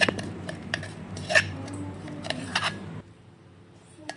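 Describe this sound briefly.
Wooden pestle and a metal spoon knocking and scraping in a clay mortar full of pounded dried chillies and garlic.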